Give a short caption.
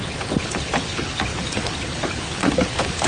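Raindrops pattering as scattered, irregular ticks.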